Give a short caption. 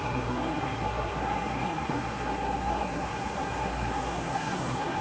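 NJ Transit passenger train rolling past the platform.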